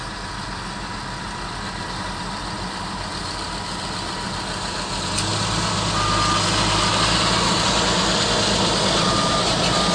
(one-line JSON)
{"title": "Saint-Martin-de-Nigelles, France - Combine harvester", "date": "2018-07-19 15:00:00", "description": "During a very hot summer, a combine harvester in the corn fields", "latitude": "48.61", "longitude": "1.60", "altitude": "128", "timezone": "Europe/Paris"}